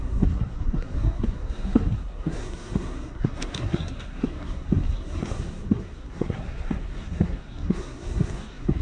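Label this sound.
footsteps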